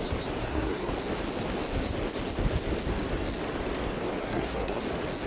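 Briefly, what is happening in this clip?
Fly reel's drag buzzing in stretches as a hooked king salmon runs and pulls line off, with short pauses between runs. Under it, the steady rush of river rapids.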